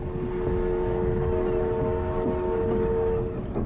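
Steam whistle blowing one long, steady blast of several notes at once for about three seconds, over a low rumble and hiss.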